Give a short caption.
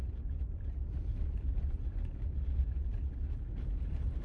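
A vehicle driving on a gravel road: a steady, loud low rumble of tyres on gravel and the running engine, with faint scattered ticks from stones under the tyres.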